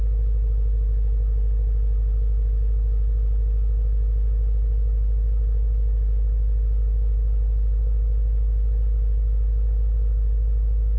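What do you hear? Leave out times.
A 2021 Subaru WRX STI's turbocharged 2.5-litre flat-four boxer engine idling through its stock quad-tip exhaust, a steady deep rumble.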